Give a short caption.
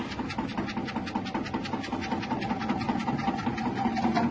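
Electric chip-slicing machine with a 180-watt motor running steadily, its spinning blade cutting produce pushed down the feed tube: a low motor hum under a rapid, even ticking of cuts.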